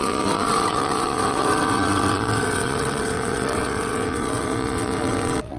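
Capsule espresso machine's pump buzzing steadily as it brews a shot into a glass, then stopping abruptly near the end.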